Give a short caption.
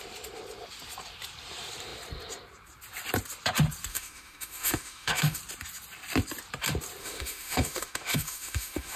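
Trading cards and foil pack wrappers being handled.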